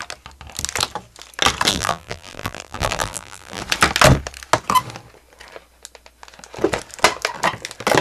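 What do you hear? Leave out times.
Plastic and cardboard doll packaging being handled and pulled apart: bursts of crinkling and tearing.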